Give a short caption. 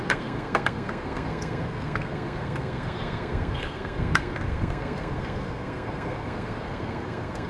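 A screwdriver loosening the CPU heatsink screws on a laptop motherboard: scattered small sharp clicks and taps of metal on metal, over a steady low background hum.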